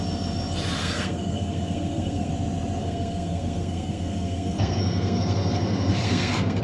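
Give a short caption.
EMD diesel-electric locomotive running at speed, heard from the front of the locomotive.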